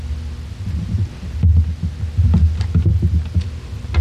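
Low thumps and knocks on a lectern microphone, several in the second half, as the lectern and its microphone are handled, over a steady low electrical hum.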